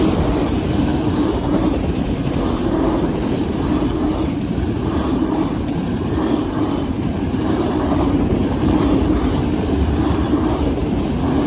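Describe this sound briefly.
Freight train of autoracks and covered hoppers rolling past at close range: a steady rumble of steel wheels on rail with a repeating clack as the wheel sets pass.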